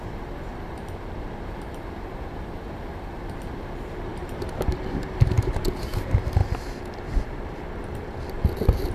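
Computer keyboard typing: a quick run of key clicks for about three seconds past the middle, then a couple more clicks near the end.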